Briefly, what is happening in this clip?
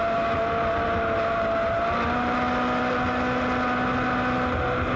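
Cracker box racing boat's Ford V8 engine running hard at speed, heard onboard together with the rush of the hull and spray on the water.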